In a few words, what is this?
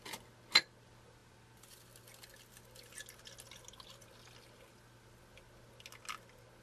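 ice cubes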